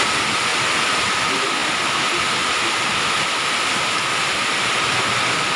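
Heavy downpour of rain and hail in a storm, a steady loud hiss of pouring water.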